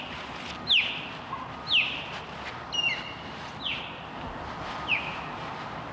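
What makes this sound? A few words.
creek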